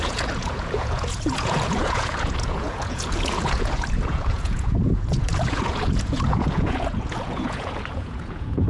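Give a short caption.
Kayak paddle dipping and splashing in the river at an uneven pace, water dripping and slapping around the blades, over a low rumble of wind on the camera microphone.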